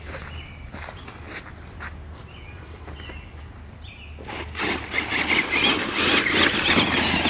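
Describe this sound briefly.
Brushed electric motor of a Traxxas Stampede RC truck whining, with tyres crunching on gravel, as the truck drives off and back.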